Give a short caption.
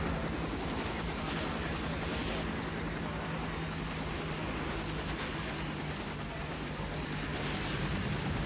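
Bell UH-1 Huey helicopter running on the ground, its rotor chopping rapidly and steadily over a constant low engine drone.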